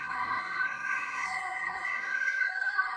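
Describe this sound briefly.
Dutch ambulance's two-tone siren, alternating high and low notes, coming in over road traffic and growing louder as it approaches. Its notes drop in pitch as it passes.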